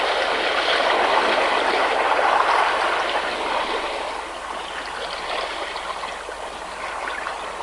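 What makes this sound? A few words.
sea waves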